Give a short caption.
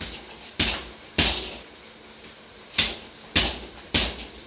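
Boxing gloves striking a double-end bag in quick combinations of two to four hits, with brief pauses between flurries.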